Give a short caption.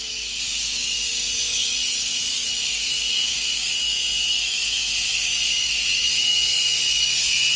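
Syma S110G coaxial micro RC helicopter flying: a high, thin whine from its small electric motors and rotors. The pitch wavers as the throttle changes.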